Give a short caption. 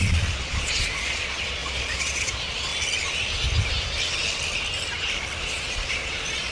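A roosting colony of flying foxes chattering, a dense continuous chorus of many short, high squeaky calls.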